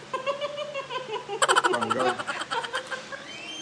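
A child laughing: a high-pitched giggle building to a fast run of laughter pulses, loudest about one and a half seconds in, then trailing off into squeals.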